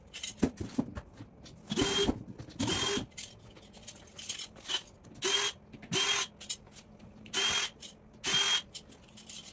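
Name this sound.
power drill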